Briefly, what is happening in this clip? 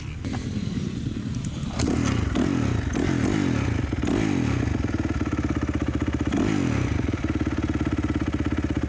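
Honda CRF250R dirt bike's single-cylinder four-stroke engine ridden hard on a motocross track.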